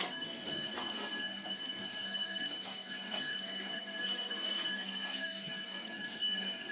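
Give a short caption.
Building fire alarm sounding continuously.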